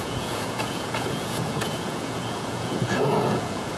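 A short breathy sound from a person, about three seconds in, over low steady background noise with a few faint clicks.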